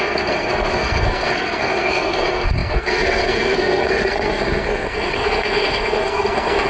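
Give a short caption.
Engine of a radio-controlled scale Zero model aircraft running steadily at a constant pitch.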